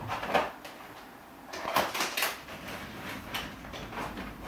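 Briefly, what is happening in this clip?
Scattered knocks and clatters of someone rummaging at a kitchen counter, moving things about.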